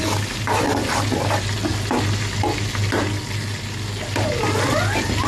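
Metal spatula stirring and scraping egg, tomato and onion around an aluminium wok over a frying sizzle, with several sharp clanks of the spatula against the pan.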